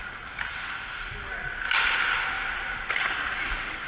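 Ice hockey sticks striking pucks: two sharp cracks, one about two seconds in and one near the end, with fainter clicks between, over a steady rink hiss.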